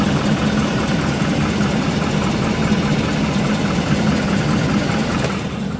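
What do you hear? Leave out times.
2011 Ram 1500's 5.7 L Hemi V8 idling steadily when warmed up, running pretty quiet with none of its old tapping.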